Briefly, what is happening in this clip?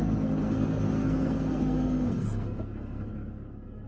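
Sherp amphibious ATV's diesel engine, heard from inside the cab, running under a steady low hum.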